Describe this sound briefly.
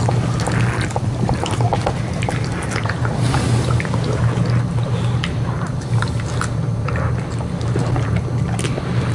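Boxer mother dog licking and mouthing a newborn puppy clean, a run of irregular wet licking and smacking sounds over a steady low hum.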